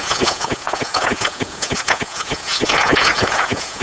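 Plastic transparency sheet being lifted off and a fresh sheet laid down, crackling and rustling, loudest about three seconds in, among a run of light clicks from the sheets and hands.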